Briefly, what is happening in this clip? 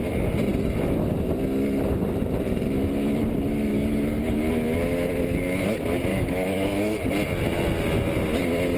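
Yamaha dirt bike engine running under load. Its pitch rises and falls repeatedly as the throttle is opened and closed.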